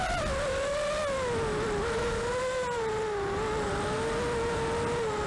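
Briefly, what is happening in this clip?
Whine of a 5-inch FPV racing quadcopter's four brushless motors (Xnova 2204 2300kv) spinning HQ 5040 tri-blade propellers, heard from the onboard camera.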